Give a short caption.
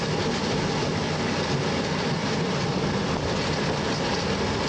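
Train rolling along the track, heard from aboard.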